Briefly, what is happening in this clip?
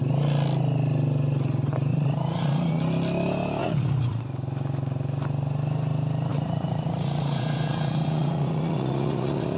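Honda motorcycle's single-cylinder engine idling with an even, rapid putter.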